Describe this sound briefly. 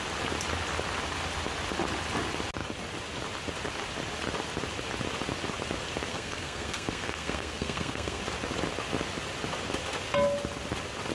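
Steady rain falling, a constant hiss with scattered drip ticks.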